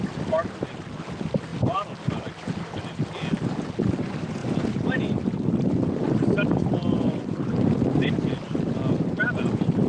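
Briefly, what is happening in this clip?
Wind buffeting the microphone aboard a small sailboat under way: a steady low rumble, with water moving along the hull and muffled, indistinct talk underneath.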